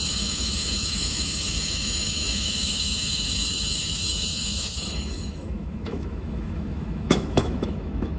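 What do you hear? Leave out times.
A 1 kW handheld laser welder welding 2 mm aluminium.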